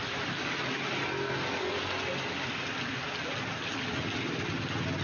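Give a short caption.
Heavy rain falling on a road, a steady hiss, with vehicles driving past on the wet asphalt.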